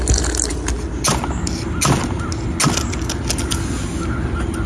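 Three sharp clicks or knocks a little under a second apart, the middle one the loudest, over a faint steady outdoor background.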